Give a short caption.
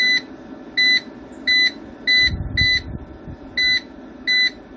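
Control panel of an EG 6500 EX solar inverter giving short high beeps, about eighteen of them at uneven intervals, as its buttons are pressed to step through the settings menu. A steady low hum runs underneath.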